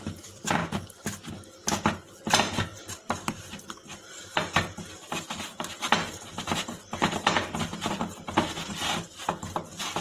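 Stiff flour dough being kneaded by oiled hands in a glass bowl: irregular soft knocks and thuds, about one or two a second, as the dough is pressed and turned against the glass.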